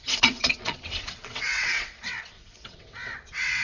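A crow cawing several times, two of the caws longer than the rest, with a cluster of sharp taps and clicks in the first second.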